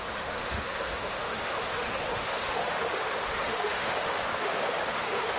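A small creek running, a steady rush of water.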